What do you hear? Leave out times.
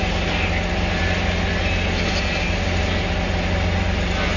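Wood-turning lathe running steadily with a low, even hum.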